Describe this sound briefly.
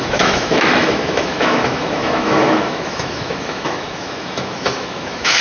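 Scattered light knocks and taps with some rubbing as a steel gas-cylinder cart is handled and wiped down.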